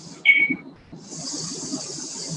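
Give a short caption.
Blue-Bot floor robot running its programmed moves.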